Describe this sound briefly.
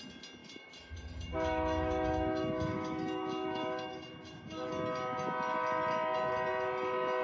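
Diesel locomotive's air horn sounding a steady chord in long blasts as the train approaches.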